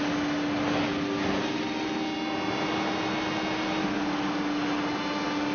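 Sea waves breaking and washing against a stone seawall, under a steady low droning hum that shifts pitch in small steps a few times.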